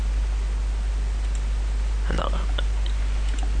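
A few faint computer-mouse clicks a couple of seconds in, over a low steady hum and hiss from the microphone.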